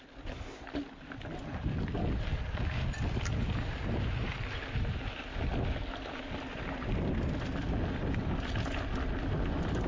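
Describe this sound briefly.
Wind rumbling on the microphone and rolling noise from a mountain bike being ridden at speed.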